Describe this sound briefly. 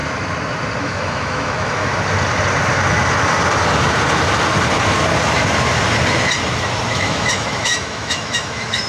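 An SM42 diesel shunting locomotive and its passenger coaches rolling slowly past, with the diesel engine running as the locomotive draws near.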